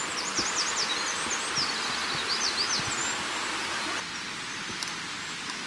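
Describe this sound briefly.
Songbirds singing quick, high chirps and trills, again and again, over a steady hiss.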